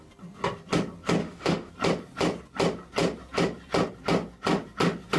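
Claw hammer driving a small nail into a wooden crate frame: about seventeen steady, even blows, roughly three a second, starting just under a second in.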